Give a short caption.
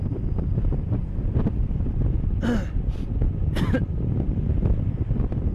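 Steady, heavy low rumble of wind buffeting the microphone.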